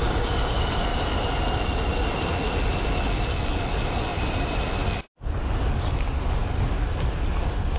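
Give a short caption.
Wind buffeting the microphone of a handlebar camera on a moving road bicycle, with a steady hiss of tyres on a wet road.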